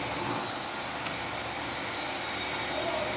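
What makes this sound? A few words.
metal tin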